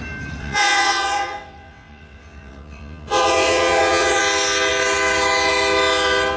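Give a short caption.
Lake State Railway GP38-3 diesel locomotive sounding its horn for a grade crossing.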